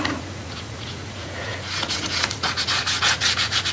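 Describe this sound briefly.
A paintbrush being worked over paper.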